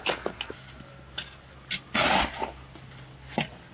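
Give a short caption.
A spade digging into grassy soil and turning it over: a string of short, sharp scrapes and clod impacts at uneven intervals.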